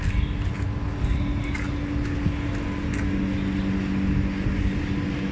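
Outdoor street noise: a steady hum, with a second lower hum joining in the middle, over wind rumbling on the phone's microphone.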